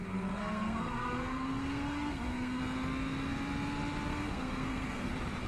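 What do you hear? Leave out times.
Sport bike engine accelerating hard through the gears.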